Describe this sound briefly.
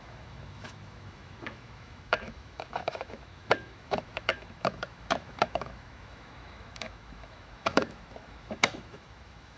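A metal hand tool clicking and scraping at the axle end and push-on spring washer in the hub of a plastic ride-on toy wheel, as the washer is worked loose. The clicks come irregularly, in clusters.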